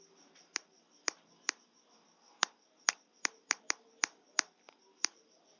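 About a dozen sharp clicks at uneven intervals, a few close together near the middle, over a faint, steady, high-pitched pulsing tone.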